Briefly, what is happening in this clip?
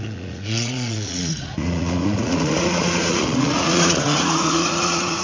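Off-road vehicle engines revving hard, the pitch repeatedly rising and falling with the throttle.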